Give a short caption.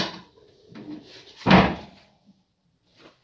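Kitchen cupboard being rummaged for a frying pan: three sharp knocks and clatters of doors and cookware.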